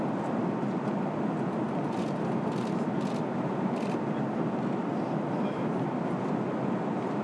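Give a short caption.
Steady in-flight cabin noise of an Airbus KC-30A tanker: an even drone of airflow and engine noise heard inside the cabin.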